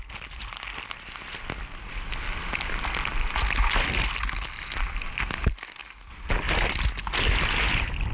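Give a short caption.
Floodwater whitewater rushing and splashing around a kayak as it runs a waterfall at high flow, heard close up at water level. The noise surges and drops out sharply a few times as the kayak is churned through the fall.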